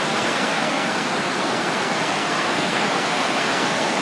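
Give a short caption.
The River Esk in flood, about three feet above its usual level, pouring over a weir: a steady, loud rush of churning water.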